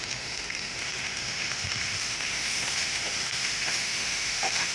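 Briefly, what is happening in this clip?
Onion, garlic and bell peppers sizzling in hot oil in a nonstick pan while being stir-fried with a wooden spatula: a steady frying hiss that grows slightly louder as it goes, with a few knocks and scrapes of the spatula against the pan.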